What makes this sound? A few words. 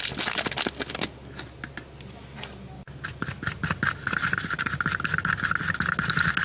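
foil packet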